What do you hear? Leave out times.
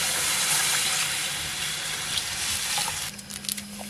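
Wet squishing and clicking as raw oysters are rubbed clean by hand in a bowl.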